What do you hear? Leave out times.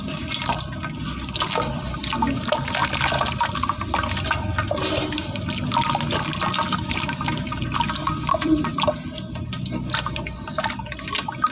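Hands splashing and sloshing water in a basin while dipping and squeezing a soaked block of pure cement, with water dripping and the wet cement crumbling apart. Irregular sharp splashes and crackles come throughout.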